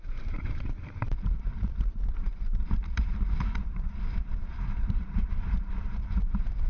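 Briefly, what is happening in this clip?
Mountain bike rattling and clattering over rocky singletrack, tyres and frame knocking on the rough rock, heard from a camera on the rider with wind rumbling on the microphone.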